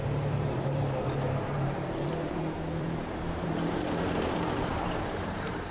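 A road vehicle's engine running nearby: a steady low hum over road noise, easing off slightly near the end.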